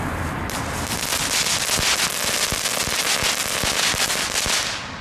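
Small Category 1 ground firework burning on the pavement: a hissing spray of rapid crackles that starts about a second in, runs for nearly four seconds, then dies away.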